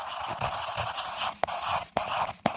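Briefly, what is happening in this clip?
Pen scratching across paper as lettering is written out, a continuous scratchy stroke sound with a few sharper strokes.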